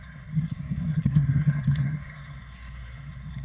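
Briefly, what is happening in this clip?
Scuba diver breathing through a regulator underwater.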